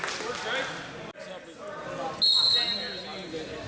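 A referee's whistle blown once, short and shrill, about two and a half seconds in to start a wrestling bout, over the murmur of voices in a gym.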